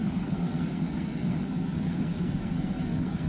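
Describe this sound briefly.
JCB 3DX backhoe loader's diesel engine running steadily under load while the backhoe arm digs and scoops soil.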